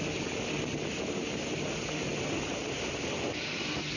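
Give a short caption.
Yamaha jet boat running on the water: a steady engine hum with wind buffeting the microphone.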